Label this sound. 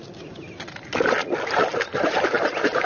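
water splashing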